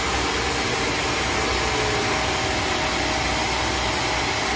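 Rotary airlock valve driven by its electric gear motor, running steadily at reduced speed: an even mechanical whir with hiss and a few faint steady hums.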